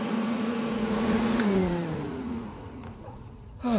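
Vacuum cleaner motor running with a steady whine, then switched off with a click about one and a half seconds in, its pitch falling as the motor spins down and fades.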